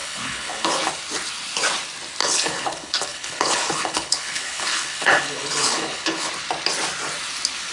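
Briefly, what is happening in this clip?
Spatula stirring and scraping chicken pieces around a metal wok as they fry in oil with spice powder: irregular scrapes and knocks over a light sizzle.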